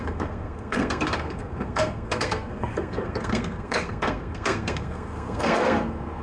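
Sharp metallic clinks and clicks of a wrench on the nut and rod end of a snowblower's shift linkage as it is tightened back together, a few a second and irregular. A longer rasping rattle about five and a half seconds in is the loudest sound.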